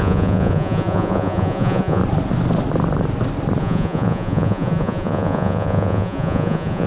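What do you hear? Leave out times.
Domestic cat purring steadily.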